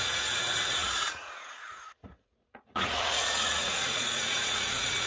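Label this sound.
circular saw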